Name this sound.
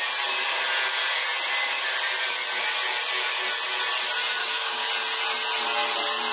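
angle grinder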